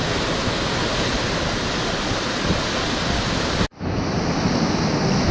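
Ocean surf breaking on a beach, heard from above as a steady wash of noise mixed with wind on the microphone. It cuts out for an instant about three and a half seconds in, then resumes.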